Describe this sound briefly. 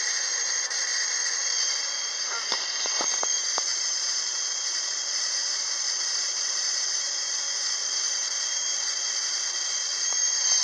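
12-volt ignition coil being fired continuously by a MOSFET driver circuit, giving a steady high-pitched hissing buzz.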